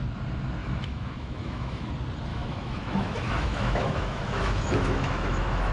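A heavy truck's engine and tyres on a rough gravel road as it drives past close by, a dense rumbling noise that starts and then cuts off suddenly near the end.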